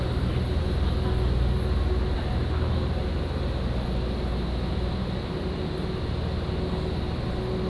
Kinmen Airport, Taiwan - Walking in the airport
From the airport departure lounge, Towards the airport and into the cabin
金門縣 (Kinmen), 福建省, Mainland - Taiwan Border, 2 November 2014